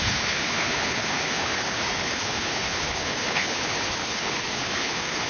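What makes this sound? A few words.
waterfall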